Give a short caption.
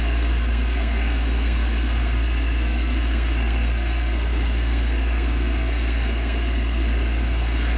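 A steady low hum with an even hiss of noise above it, unchanging throughout.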